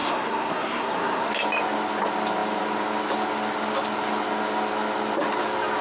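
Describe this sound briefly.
Scattered wooden knocks and taps.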